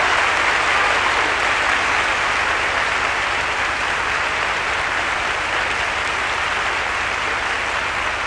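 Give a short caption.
Audience applauding steadily for a ballet dancer's finished solo.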